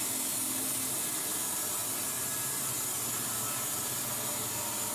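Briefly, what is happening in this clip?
Band sawmill with an electric motor cutting along a log, running steadily in the wood while it blows sawdust out of its discharge chute.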